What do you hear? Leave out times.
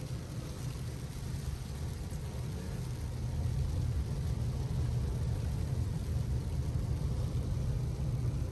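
A car driving on a rain-soaked road, heard from inside the cabin.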